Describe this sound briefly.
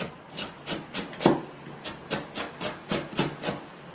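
Chef's knife slicing a carrot into thin matchsticks on a plastic cutting board.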